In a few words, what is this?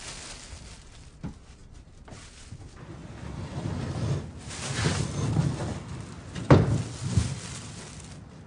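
sliding door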